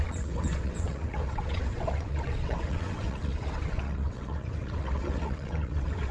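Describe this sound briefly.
Small waves lapping and trickling at the shore of a beach.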